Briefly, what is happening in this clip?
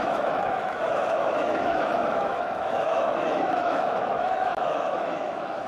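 Speedway motorcycle engines revving.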